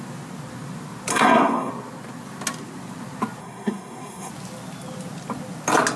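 Metal clicks and clanks from a Schrader valve core removal tool being turned on an AC unit's pressurized service valve: one sharp clank with a short ring about a second in, a few light ticks, then a quick clatter near the end.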